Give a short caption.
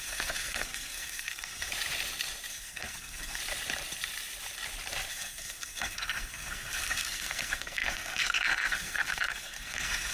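Sliding and scraping on groomed snow during a descent, a steady hiss broken by irregular louder scrapes as the edges bite in the turns.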